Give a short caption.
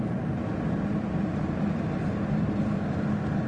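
Steady low road rumble inside a car cruising on a highway, with a few brief thumps along the way.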